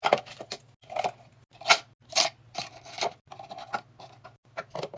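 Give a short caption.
Hands restocking bathroom supplies: clear plastic containers are handled and set down, and cotton swabs are packed into a clear container. It makes irregular clicks, taps and short rustles over a faint low hum.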